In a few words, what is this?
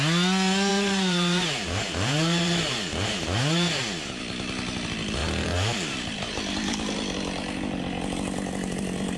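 chainsaw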